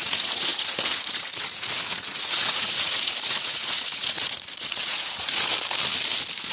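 Clear plastic wrapping crinkling continuously as a silicone handbag is handled and pulled about inside it.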